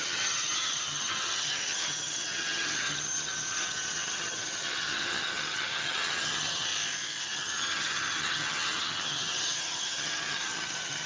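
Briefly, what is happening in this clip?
Electric sheep shears running and cutting through a sheep's wool: a steady motor whine that wavers as the cutter bites, with a rasping chatter of clipped fleece.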